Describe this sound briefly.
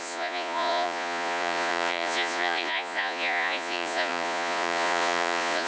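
Small waterfall cascading over rock slabs, a steady rush of water that carries on under a woman's talking and is heard on its own in brief pauses.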